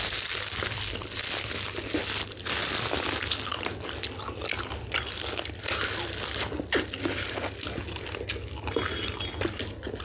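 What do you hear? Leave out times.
Eating sounds: biting and chewing sauce-coated fried chicken wings, with disposable plastic gloves crinkling. The sound is a mix of crinkly rustling and many short, sharp clicks and smacks.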